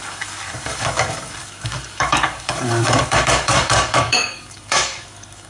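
A silicone spatula stirring thick risotto in a pan, quiet at first. It then breaks into a quick run of knocks and scrapes on the cookware, about four to five a second, and ends with one sharp click.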